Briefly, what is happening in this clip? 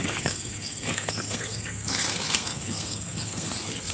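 Outdoor field ambience: insects drone steadily at a high pitch, with repeated short high chirps throughout.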